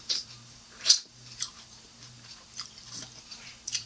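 Close-miked chewing of a seedless grape: a handful of short, wet mouth clicks and smacks at irregular intervals, the loudest about a second in, over a faint steady low hum.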